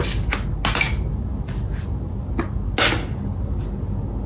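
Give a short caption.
Plastic Thai chess (makruk) pieces clacking on the board as they are picked up and set down.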